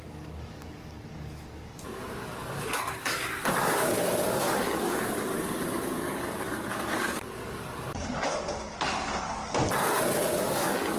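Skateboard wheels rolling over rough asphalt, a steady gritty rumble that gets louder about three and a half seconds in, with brief dips around the middle.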